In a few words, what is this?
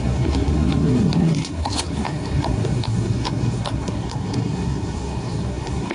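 clicking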